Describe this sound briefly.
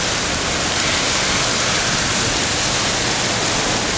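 Heavy rain from a severe thunderstorm pouring down on pavement, lawns and parked cars: a dense, steady hiss that doesn't let up.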